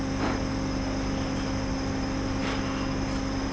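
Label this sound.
machinery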